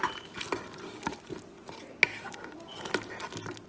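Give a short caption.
Wooden spoon stirring soup in a metal pot, with frequent irregular knocks and scrapes against the pot's sides and bottom. A steady faint hum runs underneath.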